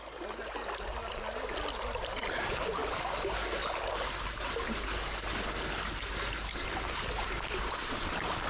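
Shallow stream water sloshing and rushing, growing steadily louder, with some wind on the microphone.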